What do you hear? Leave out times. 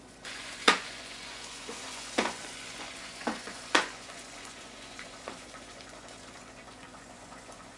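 Beaten egg sizzling in a small rectangular rolled-omelette pan, with a few sharp clicks of metal chopsticks against the pan.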